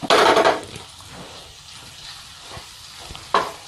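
Flat metal spatula scraping and knocking against a nonstick frying pan as grated paneer is stirred into the masala: one loud scrape about half a second in and a short knock near the end.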